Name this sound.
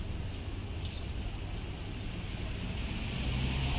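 car tyres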